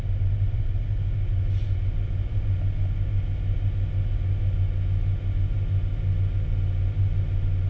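Fire engine driving at highway speed, heard from inside the cab: a steady low rumble of engine and road noise.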